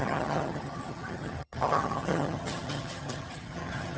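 Bowling alley noise: the low, steady rumble of bowling balls rolling down the lanes. The sound cuts out for an instant about halfway through.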